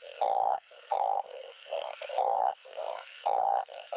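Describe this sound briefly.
Truncate-snouted burrowing frogs (Glyphoglossus molossus) giving their mating call.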